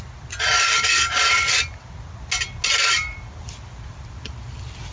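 Rubbing and scraping noises from handling the bread and skillet: two scrapes close together about a second in, a sharp click, then one shorter scrape.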